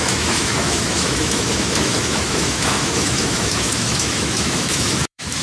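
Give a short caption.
Steady rain falling on wet paved ground and puddles: a continuous hiss with many small drop ticks.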